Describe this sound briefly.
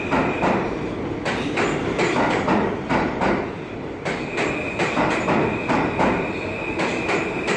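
New York City subway train running along the platform.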